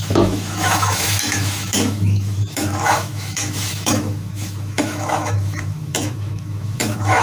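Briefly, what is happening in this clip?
Onion-tomato puree hitting a hot, dry metal kadhai with no oil.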